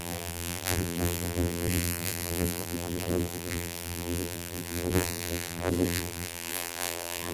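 Bundles of cut sugarcane being carried and tossed onto a pile: dry stalks and leaves rustling, crackling and snapping in irregular bursts, with one sharp crack about a second in, over trampled cane leaves underfoot.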